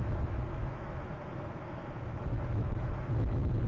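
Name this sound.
wind and surf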